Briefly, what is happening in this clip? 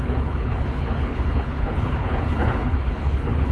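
Toei 5500 series electric train with a Mitsubishi SiC-VVVF drive running, heard from inside the passenger car.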